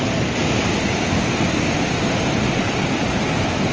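A river in flash flood: turbulent, muddy floodwater rushing past in a steady, unbroken roar of churning water.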